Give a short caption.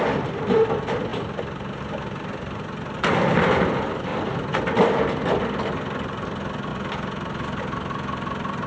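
A wagon-pulling tow tractor's engine working under load.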